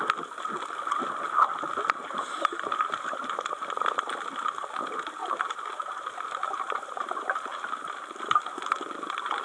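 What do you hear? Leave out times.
Underwater ambience picked up by a camera on the sea floor.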